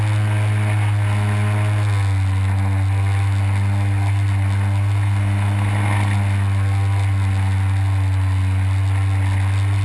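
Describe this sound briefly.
Small aircraft's motor and propeller droning steadily in flight, heard close from the aircraft itself.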